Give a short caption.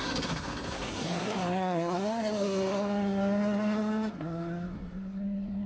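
Rally cars driven flat out on a gravel and tarmac special stage, one after another. Their engines rev up and drop back again and again through gear changes as each car passes.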